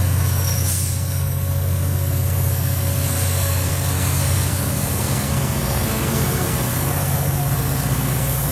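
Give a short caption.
Metra commuter train rolling past on the near track, pushed by its diesel locomotive.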